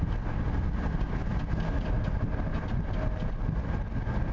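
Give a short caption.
Steady running noise inside a moving passenger train carriage.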